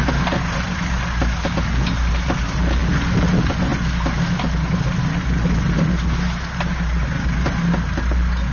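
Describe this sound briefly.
Four-wheel-drive vehicle's engine running at low speed with a steady low drone, heard from inside the cab, as it crawls through water and over rocks. Frequent irregular knocks and jolts come from the body and suspension, with water sloshing around the tyres.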